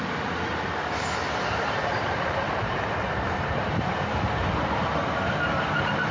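Two coupled Class 153 diesel railcars, each driven by a Cummins diesel engine, pulling into the station, their running noise growing slowly louder. A steady high squeal comes in near the end as the train slows.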